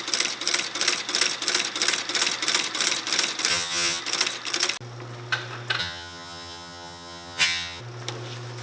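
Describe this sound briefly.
Sole-stitching machine sewing a leather midsole onto a boot: fast, even stitch strokes over the steady hum of its motor.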